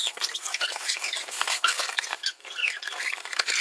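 Scissors cutting and scraping through packing tape on a cardboard box: a busy run of short squeaks, scrapes and clicks.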